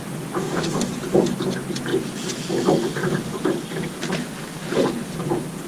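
Light, irregular clicks and ticks from a casting rod and line-counter reel as a line is cast out. A brief hiss about two and a half seconds in is the line paying out.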